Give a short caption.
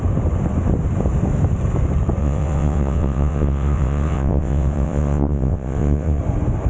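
Riding noise from a motor scooter in traffic: wind buffeting the microphone over the bike's engine and passing vehicles.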